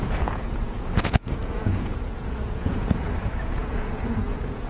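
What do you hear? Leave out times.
Honey bees buzzing steadily around an open hive as a frame is lifted and handled.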